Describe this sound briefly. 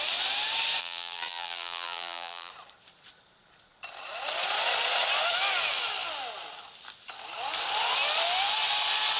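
EGO 56V battery chainsaw, brushless electric motor driving an 18-inch bar and chain, whining up and down in short bursts.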